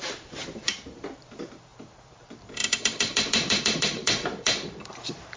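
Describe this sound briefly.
Ratchet wrench clicking as its handle is swung back between pulls, turning the Ecotec 2.2's main bearing bolts through their final 70-degree angle step. A few faint clicks come first.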